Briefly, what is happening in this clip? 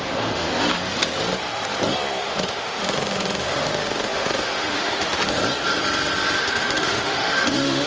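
Off-road dirt bike engine revving up and down again and again in throttle blips, its pitch constantly rising and falling.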